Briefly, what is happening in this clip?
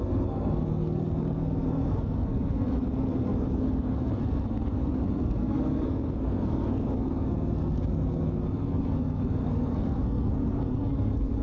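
Turbocharged GM LS1 5.7-litre V8 of an AC Cobra-style roadster running at a steady cruise, its pitch drifting gently up and down with small changes in speed. It is heard from inside the open cockpit over a continuous low rumble.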